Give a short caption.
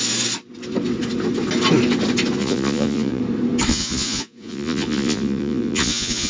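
Workshop noise in several short shots.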